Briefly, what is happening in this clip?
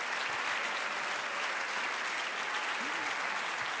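Large theatre audience applauding steadily, a thick, even clatter of many hands clapping.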